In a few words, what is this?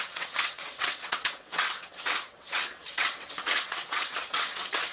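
salt grinder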